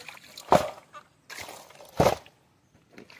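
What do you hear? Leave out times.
Water sloshing and splashing in uneven swells as hands rub and rinse the muddy roots of freshly dug water taro.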